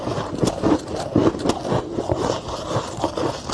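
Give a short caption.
Soft freezer frost crunching as it is bitten and chewed.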